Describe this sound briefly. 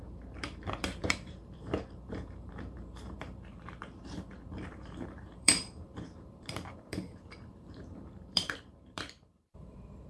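Metal spoon stirring corn flakes and milk in a drinking glass.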